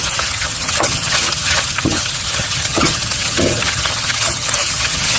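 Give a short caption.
Rice and egg frying in a pan for sinangag, with a steady sizzle and the pan being stirred. Scattered utensil clicks and scrapes against the pan sound throughout.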